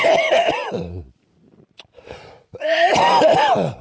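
A man coughing in two loud, hacking bouts, a morning smoker's cough brought on by a drag on a cigarette just after waking.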